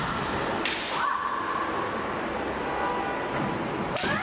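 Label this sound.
kendo shouts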